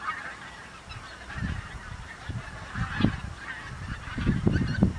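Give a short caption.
A large flock of wild geese calling in a continuous chorus of overlapping honks, with wintering Bewick's swans among them.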